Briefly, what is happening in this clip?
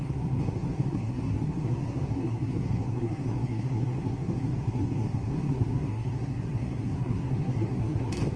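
Fahr M44 combine harvester's engine running steadily at low revs.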